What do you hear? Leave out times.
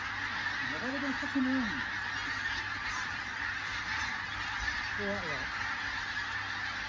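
A huge flock of pink-footed geese calling in flight overhead: a dense, continuous chorus of many overlapping honks.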